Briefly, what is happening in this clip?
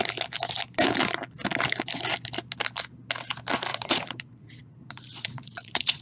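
A box of trading cards is opened by hand and a foil-wrapped card pack crinkles and is torn open.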